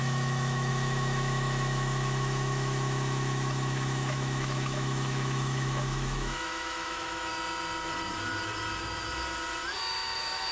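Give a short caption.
A 1-1/4 inch Kennametal HARVI I TE end mill cutting 4140 steel on a 100 HP Ibarmia CNC machine.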